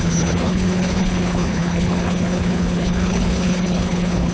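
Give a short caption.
TBS Discovery quadcopter's motors and propellers humming steadily as heard from its onboard camera, the pitch stepping and wavering slightly with throttle changes.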